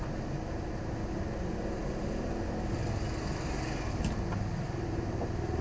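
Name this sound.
road traffic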